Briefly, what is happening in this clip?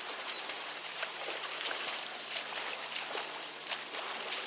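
A steady, high-pitched insect chorus, with faint irregular pattering and a few short rising chirps now and then.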